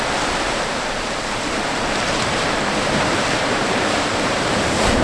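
Ocean surf breaking on rocky shore: a loud, steady rush of waves, with a heavier, deeper surge about five seconds in.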